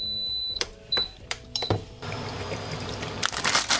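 Induction cooktop beeping: one long beep, then two short beeps with clicks of its buttons, after which a low steady hum sets in as it starts heating. About three and a half seconds in, a plastic instant-noodle packet crinkles as it is handled.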